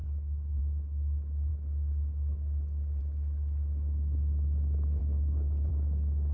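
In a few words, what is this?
vehicle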